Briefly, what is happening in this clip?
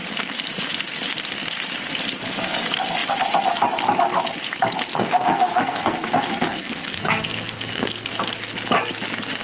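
Meatballs sizzling in a frying pan, a steady hiss throughout, with mashed potato being stirred and utensils knocking and scraping against the pots now and then.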